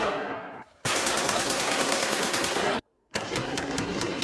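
Full-auto AK-47 firing 7.62×39 rounds in long bursts: one burst trails off about half a second in, a second burst runs until a short break about three seconds in, and then a steady string of shots follows at about five a second.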